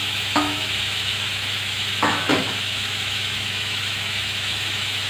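Moringa drumsticks, potatoes and tomatoes sizzling steadily in hot oil in a steel karahi, with a few brief clinks about half a second in and twice around two and a half seconds in, as the metal bowl of fried potatoes is emptied into the pan.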